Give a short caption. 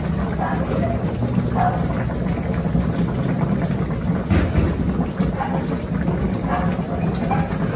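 Pork asado sauce simmering and bubbling steadily in a wok on a charcoal stove.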